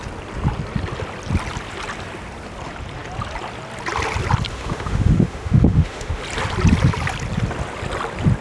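Wind buffeting the microphone in uneven low gusts, easing about two and a half seconds in and picking up again after five, over the wash of small ripples on a calm sea shore.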